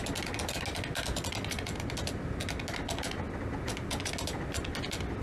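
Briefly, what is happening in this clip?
Typing on a computer keyboard.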